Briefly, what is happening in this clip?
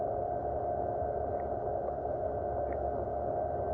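Yamaha 40 hp two-stroke outboard motor running steadily with the boat under way, an even drone that holds its pitch, with a few light clicks over it.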